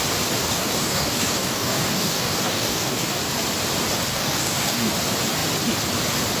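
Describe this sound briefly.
Waterfall water pouring over rock close to the microphone: a steady, loud rush of falling water.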